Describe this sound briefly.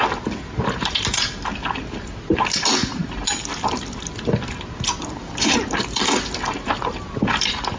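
Close-up eating sounds of a person slurping spicy instant noodles: repeated short wet sucks and mouth smacks.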